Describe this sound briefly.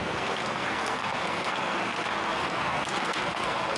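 A pack of mountain bikes rolling past close by: a steady rush of tyres on tarmac, with many scattered sharp clicks from the bikes' freewheels and drivetrains.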